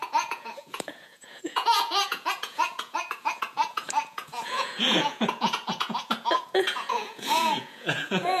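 Baby laughing hard in long runs of rapid, high-pitched laughs, with a short pause about a second in.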